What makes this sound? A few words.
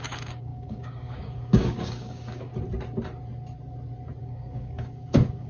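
plastic bag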